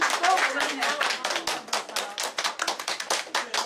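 A small group of people clapping their hands, many quick irregular claps overlapping, with voices mixed in.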